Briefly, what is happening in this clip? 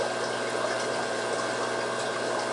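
Aquarium pump running steadily: a constant hum with a couple of steady tones over water noise.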